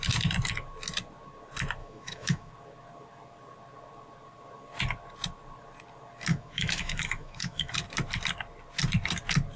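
Typing on a computer keyboard in quick bursts of keystrokes, with a pause of about two seconds near the middle.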